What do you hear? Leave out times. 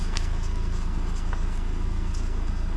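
A vehicle engine running steadily with a low hum.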